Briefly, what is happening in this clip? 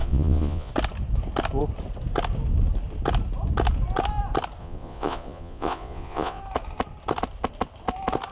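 Airsoft guns firing.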